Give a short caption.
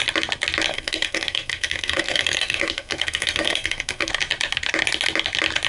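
Nemui 60% custom mechanical keyboard with a brass plate, lubed and filmed JWK Alpaca linear switches and GMK keycaps being typed on: fast, continuous keystrokes that begin a moment in.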